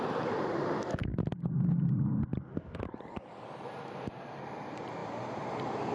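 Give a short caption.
Fast water rushing and churning through a stainless-steel current channel, a steady loud hiss.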